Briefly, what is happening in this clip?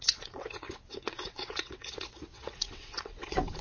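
A person biting and chewing food close to the microphone, with crisp crunching and wet chewing clicks throughout.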